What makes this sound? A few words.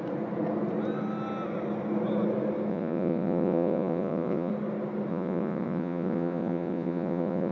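engine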